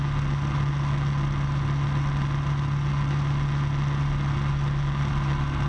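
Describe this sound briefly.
Ultralight floatplane's pusher engine and propeller running steadily in level flight, a constant low drone with no change in pitch.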